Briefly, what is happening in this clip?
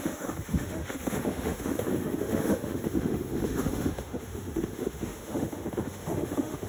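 Plastic sled sliding fast down a snow slope, a rough hissing and scraping over the snow mixed with heavy wind buffeting the phone's microphone.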